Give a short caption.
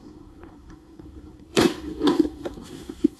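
Handling noises from unboxing: a string of small clicks and rustles of plastic parts and packaging.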